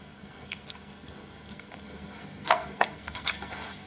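A metal spoon clinking and scraping against a dish while someone eats, with a few sharp taps about two and a half seconds in, over a low steady room hum.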